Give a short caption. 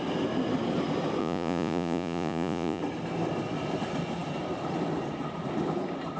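JR Kyushu 813 series electric train pulling away and gathering speed.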